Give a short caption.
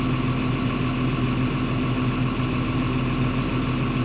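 Steady drone of a Claas Jaguar forage harvester chopping maize, with the engine of the tractor running alongside, a constant machine hum with a low steady tone.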